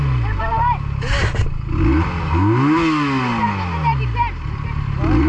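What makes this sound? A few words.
motorcycle engine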